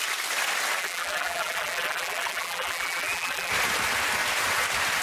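Studio audience applauding, starting suddenly and holding steady.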